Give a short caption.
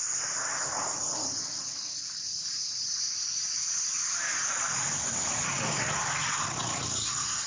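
Steady high-pitched chorus of insects, unbroken throughout. Irregular louder rushes of noise come and go over it.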